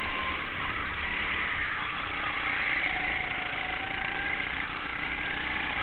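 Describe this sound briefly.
Go-kart engine running at racing speed, heard from on board the kart, its note rising and falling through the corners, with the engines of other karts running close ahead.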